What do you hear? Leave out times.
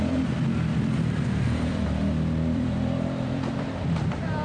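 Motor scooters and cars running in city street traffic.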